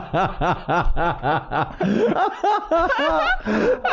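Two men laughing hard: a rapid run of 'ha-ha' pulses, about five a second for the first two seconds, then looser, overlapping laughter.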